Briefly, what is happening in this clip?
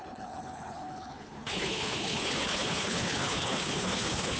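John Deere 9770 STS combine running as it harvests corn.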